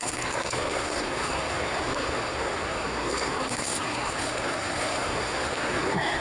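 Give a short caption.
Shallow river running over stones: a steady rush of water. A few short clicks cut through it.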